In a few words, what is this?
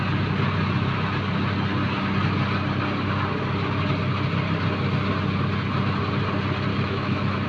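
motor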